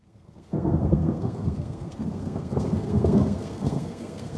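A thunderstorm: rain falling steadily with thunder rumbling, breaking in suddenly and loud about half a second in after a brief fade-up.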